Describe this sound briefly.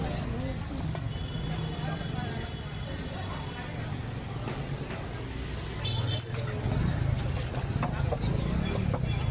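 Busy street ambience: a steady low rumble of traffic with background voices.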